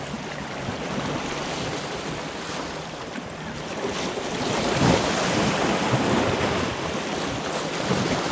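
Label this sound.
wind and waves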